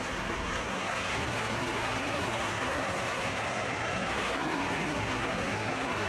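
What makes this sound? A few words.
waves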